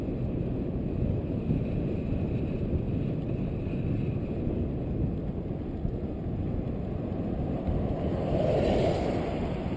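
Wind buffeting the microphone of a bicycle-mounted camera while riding, a steady low rumble. A brief louder rush about eight and a half seconds in.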